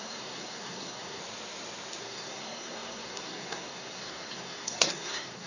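Chopped carrots, beans and scrambled egg sizzling steadily in hot oil and ghee in a nonstick pan, a fresh lump of ghee melting in. A couple of sharp clicks near the end.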